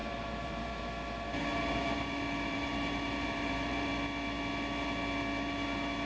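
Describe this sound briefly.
Engine running at a steady speed: a continuous drone of several held tones over a low rumble.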